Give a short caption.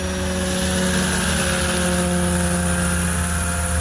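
Roban EC145 800-size scale RC model helicopter flying past.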